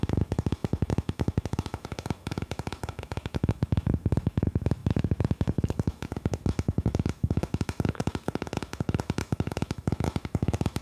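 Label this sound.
fingernail tapping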